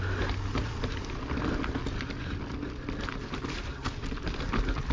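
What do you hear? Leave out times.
Mountain bike rolling fast down a dirt forest singletrack.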